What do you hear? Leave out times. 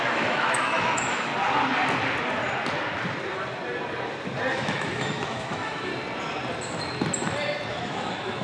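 Futsal ball being kicked and bouncing on a hardwood gym floor, the hits echoing in the hall, with sneakers squeaking and indistinct shouts from players and spectators.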